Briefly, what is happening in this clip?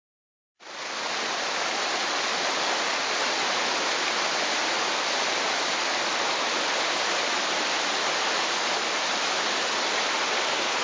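Waterfall pouring.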